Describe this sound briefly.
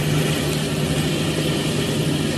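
Sugarcane harvester and the tractor running alongside it as they cut and load cane, a steady diesel drone with a high whine.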